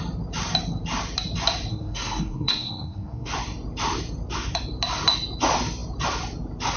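Repeated metal-on-metal taps, about two a second, several with a short high ring, as a brass tool works the locking plate up against the bolt heads on a main engine starting air valve to lock the bolts.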